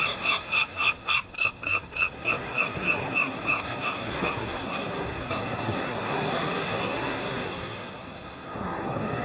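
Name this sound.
ocean waves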